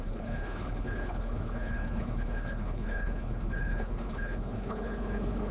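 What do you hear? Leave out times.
Reversing alarm on a DAF LF 12-tonne rigid truck: one steady high beep repeating evenly while the truck backs slowly. Beneath it the diesel engine runs steadily at low revs.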